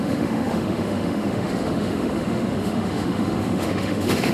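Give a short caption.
Steady low hum of supermarket refrigeration and ventilation.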